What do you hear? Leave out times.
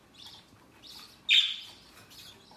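Budgerigars in a nest box giving short, sharp chirps and squawks, about a dozen spread out, each brief and loud, with rustling movement in the wood-shaving litter between them.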